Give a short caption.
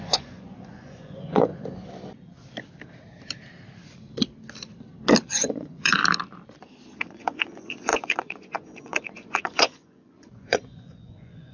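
Rusty angle grinder taken apart by hand: scattered metal clicks, knocks and scrapes as the disc, flange nuts and guard are worked loose and set down on concrete.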